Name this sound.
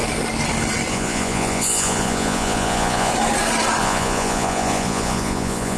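machinery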